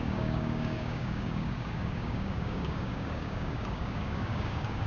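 Steady low rumble of a car idling in a traffic queue, with surrounding road traffic, heard from inside the car's cabin.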